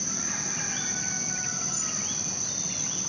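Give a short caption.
A steady, high-pitched chorus of insects such as crickets.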